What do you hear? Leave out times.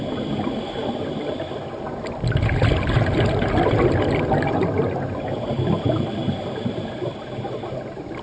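Scuba diver breathing through a regulator underwater.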